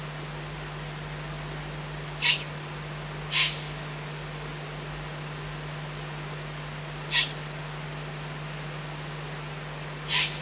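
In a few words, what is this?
eagle-owl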